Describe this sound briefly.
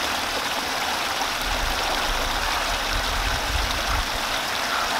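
Shallow creek running over stones, a steady babble of water from a small riffle.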